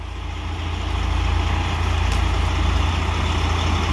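Diesel engines of heavy trucks idling, a steady low hum, growing louder over the first second or so.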